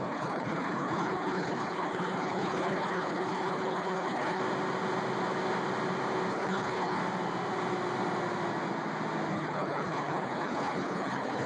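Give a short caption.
Diesel engine of a telehandler running steadily under load as its forks press cardboard down into a steel roll-off dumpster.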